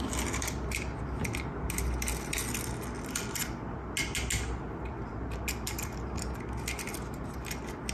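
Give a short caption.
Die-cast toy cars and a plastic toy car-carrier truck being handled on a wooden table: scattered sharp clicks and clacks of small plastic and metal parts, with a toy car's wheels rolling over the wood and up the carrier's ramp at times.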